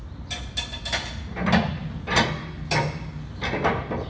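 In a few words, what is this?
winch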